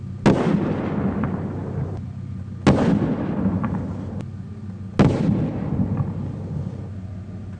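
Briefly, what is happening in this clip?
Tracer mine flower pot pyrotechnic shells fired one after another.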